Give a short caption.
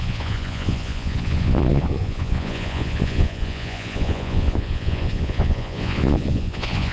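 Wind rushing over a chest-mounted action camera's microphone on a mountain bike descending a dirt singletrack, with tyre noise on the dirt and knocks as the bike goes over bumps. The noise surges and eases with speed, and a few harder knocks stand out.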